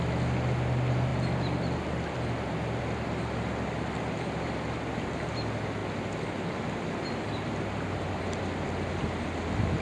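Steady rush of a flowing creek and wind on the microphone, with a low steady hum that is strongest in the first couple of seconds and a few faint high chirps.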